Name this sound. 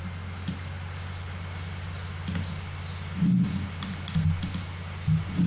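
computer mouse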